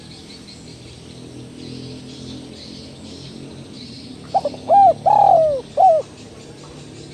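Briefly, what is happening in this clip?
Spotted dove (tekukur) cooing.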